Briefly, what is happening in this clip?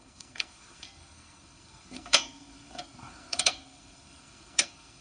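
Steel open-ended spanner clinking against a newly fitted air-line coupler and the compressor's outlet manifold as it is set on to tighten the fitting. There are a few faint ticks.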